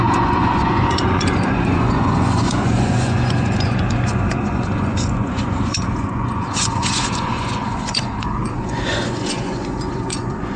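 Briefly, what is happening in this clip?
A motor vehicle passing on the road below the cliff.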